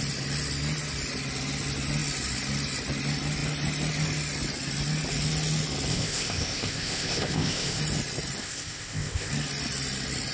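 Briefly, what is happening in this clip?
Motor of a small wooden boat running steadily at cruising speed, a constant low hum with an even hiss of water and wind over it.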